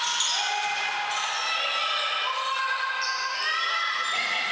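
Gym sounds from a volleyball match: many overlapping squeaks and held tones over crowd voices.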